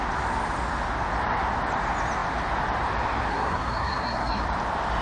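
Steady rushing outdoor noise, with a low rumble typical of wind on the microphone. A faint short high chirp comes about three and a half seconds in.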